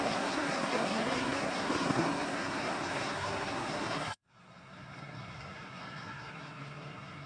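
AH-64 Apache helicopter's twin turboshaft engines and rotors running close by, a loud steady rushing noise. About four seconds in it cuts off abruptly and comes back quieter and more distant, a steady hum with a few fixed tones.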